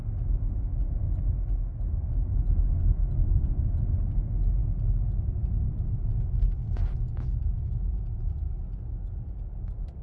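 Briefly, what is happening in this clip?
Steady low rumble of a car driving.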